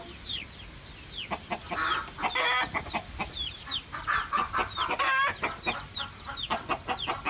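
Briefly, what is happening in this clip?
Chickens clucking in a run of short calls.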